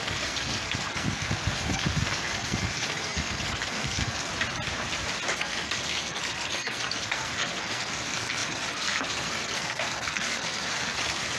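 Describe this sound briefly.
Heavy downpour mixed with hail: a steady dense hiss of rain, peppered with many small sharp ticks of hailstones striking.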